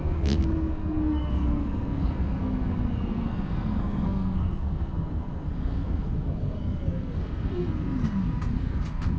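Siemens Combino tram running with a steady low rumble, its electric drive whine gliding down in pitch as the tram slows, with a few faint ticks near the end.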